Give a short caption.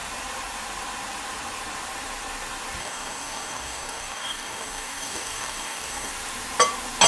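Boondi batter drops frying in hot oil with a steady sizzle.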